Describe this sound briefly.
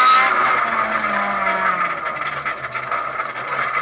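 Honda Civic rally car's four-cylinder engine, heard from inside the cabin, pulling hard under full throttle. Its pitch climbs through each gear and drops sharply at the upshifts, with shorter lifts and re-acceleration through the corners.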